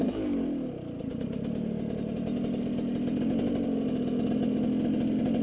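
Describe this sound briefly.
KTM 200 two-stroke dirt bike engine under throttle on a trail ride.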